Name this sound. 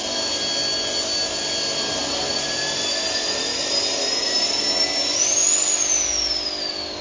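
electric motor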